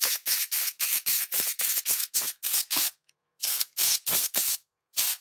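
Can of compressed-air duster fired in rapid short bursts of hiss, about three a second with two brief pauses, blowing thread out from between the keys of a keyboard.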